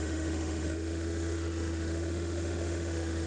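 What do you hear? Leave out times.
Motor grader's diesel engine running steadily at an even speed: a low drone with a constant higher hum above it.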